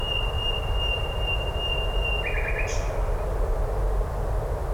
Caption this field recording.
park ambience with a quite elaborated nightingale, distant traffic noise, (Sony PCM D50, DPA4060)